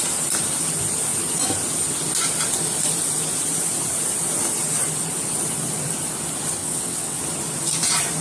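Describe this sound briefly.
Hot oil sizzling steadily in a wok as sabudana vadas deep-fry. Now and then a metal slotted spatula clicks and scrapes against the pan.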